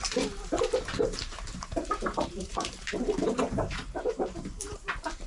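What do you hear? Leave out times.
Domestic hens and roosters clucking softly while they peck compound feed from a dish, with scattered short taps.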